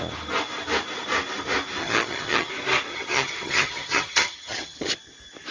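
Hand saw cutting wood in quick back-and-forth rasping strokes, about two or three a second, dying away about four and a half seconds in, followed by a few sharp knocks.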